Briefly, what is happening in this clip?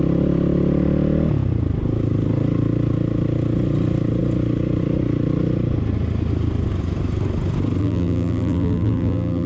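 Enduro dirt bike engine running while riding off-road, the throttle rising and falling.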